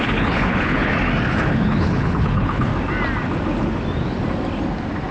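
Wind buffeting the microphone in a steady low rumble, with a few short bird chirps over it and a quick chattering bird call about two and a half seconds in.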